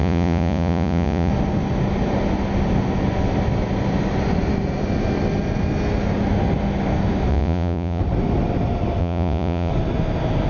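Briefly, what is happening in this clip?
Suzuki Bandit 600 N's inline-four engine running steadily at cruising revs, with heavy wind rumble on the camera microphone.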